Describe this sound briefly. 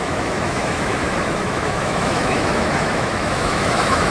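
Sea surf breaking and washing up a sandy beach.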